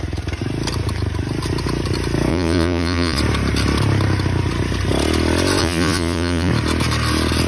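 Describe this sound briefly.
125 cc dirt bike engine being ridden hard, its pitch climbing and dropping again and again as the throttle is opened and closed.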